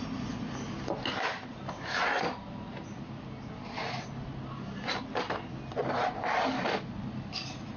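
Plastic case and chrome sockets of a 1/2-inch socket set being handled: a few sharp clicks and short scraping rubs in scattered bursts, the loudest click about a second in.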